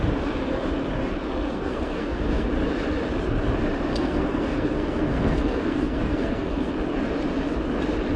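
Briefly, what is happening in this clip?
Scott Scale 990 mountain bike rolling along rough, patched asphalt: a steady tyre hum with wind buffeting the camera microphone in low gusts, and a few short sharp knocks from bumps in the road.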